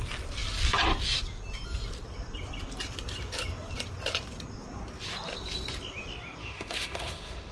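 Fillet knife cutting along a tilefish's backbone and scraping the table during filleting: short scrapes and clicks, with one louder rasp about a second in. Birds chirp faintly over a low wind rumble.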